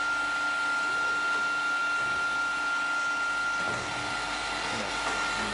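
CNC cutting machine running: a loud, steady noise with a constant high-pitched whine.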